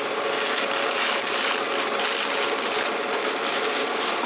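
Cellophane wrappers on 100-count firecracker strips crinkling as the strips are handled and shuffled by hand, in irregular short rustles.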